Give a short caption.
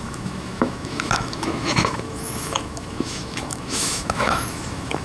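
A person chewing a mouthful of solid chocolate, with irregular soft clicks and smacks of the mouth.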